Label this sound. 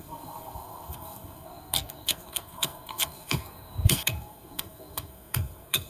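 wood chopping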